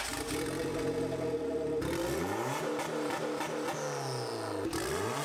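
Turbocharged Honda Civic engine revved by hand at the throttle, its pitch climbing and falling back in repeated sweeps, with a few sharp cracks about four and a half seconds in.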